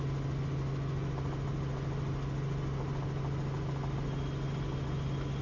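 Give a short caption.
Helicopter in flight: a loud, steady rotor and engine noise with a strong low hum that does not change.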